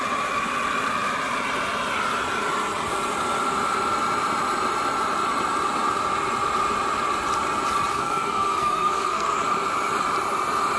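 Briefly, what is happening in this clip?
K45G4 model turbine jet engine in an RC F-22 Raptor running steadily on the ground: a loud high whine over a rushing hiss.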